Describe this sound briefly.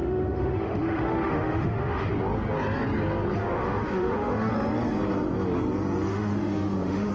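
Several autograss saloon cars racing on a dirt oval, their engines revving hard, the notes rising and falling as the cars accelerate and lift through the bends.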